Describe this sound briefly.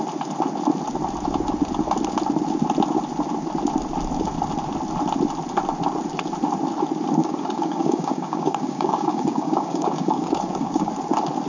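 Small rocks rolling and clicking across the seafloor as the current and tide move them, heard underwater: a steady crackle of many faint ticks.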